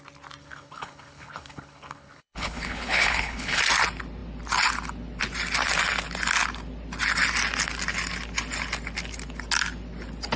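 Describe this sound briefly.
A Shiba Inu crunching dry kibble from its bowl, faint and in small clicks.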